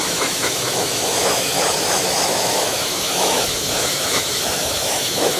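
Pressure washer spray gun with a green-tip nozzle blasting a jet of water onto a car's side mirror and door window: a loud, steady hiss of spray. It is rinsing dish soap off the dirty paint.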